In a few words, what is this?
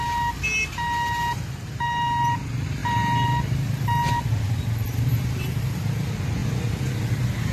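level crossing beeper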